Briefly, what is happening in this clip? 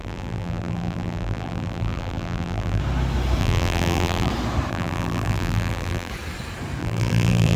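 A car driving past on the street.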